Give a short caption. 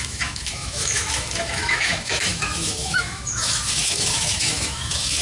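Scattered rustling and crackling of dry leaves on rocky ground.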